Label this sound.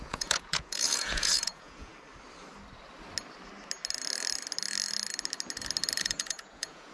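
fishing reel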